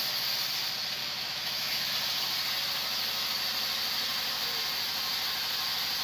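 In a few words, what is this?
band saw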